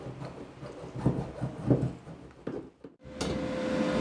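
Irregular knocks and rubbing from hands-on work on a truck's cab floor, around the floor shifters and sound-deadening mat. After a sudden break about three seconds in, a steady hum with a thin high tone starts and carries on.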